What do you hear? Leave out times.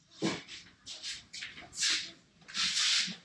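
Handling noise from a Craftsman shop vacuum and its hose being carried over and set down.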